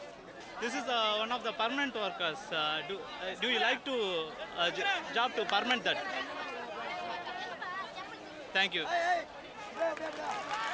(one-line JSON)
{"title": "MG Road Area, Puducherry, Inde - Mahatma Gandhi Road - Pondicherry", "date": "2008-04-09 20:00:00", "description": "Mahatma Gandhi Road - Pondicherry\nManifestation\nAmbiance", "latitude": "11.93", "longitude": "79.83", "altitude": "9", "timezone": "Asia/Kolkata"}